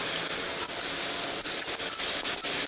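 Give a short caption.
Light scratchy clicking and rubbing of a brass threaded fitting being turned by hand onto a backflow preventer.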